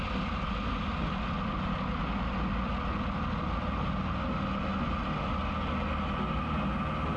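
Single-engine light airplane's piston engine and propeller at full power during the takeoff roll, a loud, steady drone.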